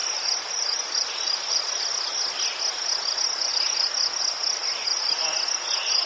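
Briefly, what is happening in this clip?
Insects trilling in the grass: a steady, high-pitched, rapidly pulsing chorus that runs without a break, with faint short chirps scattered over it.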